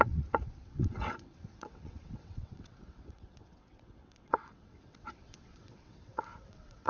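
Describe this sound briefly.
Chef's knife slicing chili peppers on a wooden cutting board.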